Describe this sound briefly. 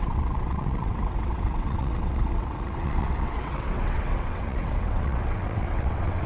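Scania truck's diesel engine idling steadily, a constant low hum.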